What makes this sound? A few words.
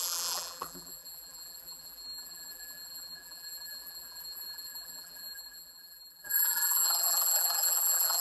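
alarm clock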